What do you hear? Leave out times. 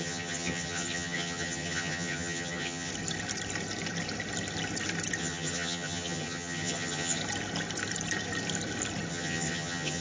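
Aquarium filter pump and air bubbles running steadily: water bubbling and trickling with many small pops, over a faint steady hum.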